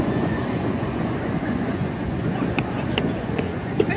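Ocean surf washing up the beach: a steady rushing noise, with a few sharp clicks near the end.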